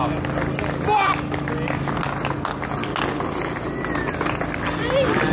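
A few people's voices calling out in short shouts, with sharp knocks scattered through and a steady low hum underneath.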